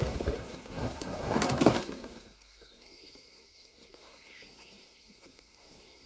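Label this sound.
footsteps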